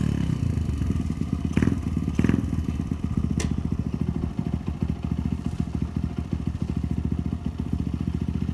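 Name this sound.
motorcycle engine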